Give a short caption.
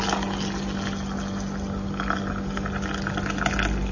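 Hot homemade cacao poured from a saucepan into a stainless-steel insulated cup, the liquid splashing and filling the cup.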